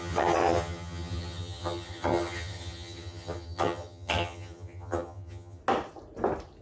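Wooden spatula stirring cooked green peas into masala in a nonstick pan: a couple of knocks about half a second in, then a series of short scrapes against the pan, spaced roughly half a second to a second apart.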